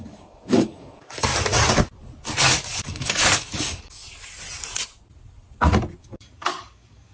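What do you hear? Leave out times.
Parcel unboxing: packing tape pulled off a cardboard box, and cardboard and plastic wrapping rustling and scraping in bursts.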